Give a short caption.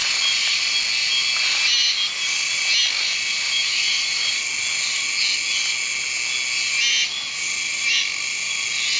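Loud, steady chorus of cicadas, high-pitched and unbroken.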